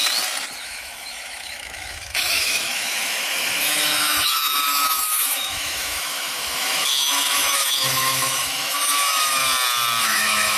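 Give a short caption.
Makita angle grinder with a carving disc cutting into the dead wood of a Chinese elm trunk.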